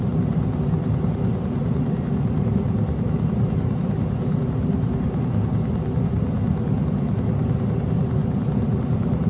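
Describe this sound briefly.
Steady low rumbling hum with a few faint constant tones over it, unchanging throughout, with no distinct events.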